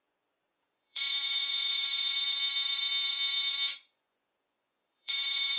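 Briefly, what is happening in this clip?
HeathKit Smoke Sentinel 30-77L photoelectric smoke alarm (made by Chloride Pyrotector) sounding its mechanical horn on a test-button press, in a pulsing pattern.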